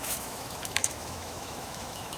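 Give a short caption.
Scattered light clicks and taps from fishing tackle being handled, a carbon pole section and landing net knocked against the seat box, over a steady outdoor background hiss.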